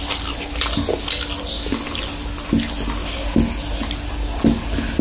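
Close-up chewing and wet mouth smacks of someone eating rice and fried fish by hand, a short click or smack every half second to a second, over a faint steady hum.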